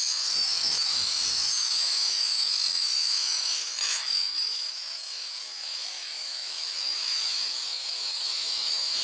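Hundreds of dominoes toppling in a chain reaction: a dense, continuous clatter of small tiles clicking against one another.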